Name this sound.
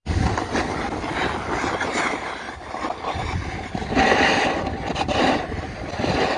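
snowboard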